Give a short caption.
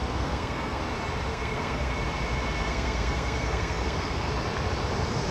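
Steady outdoor background noise, a low rumble under a hiss.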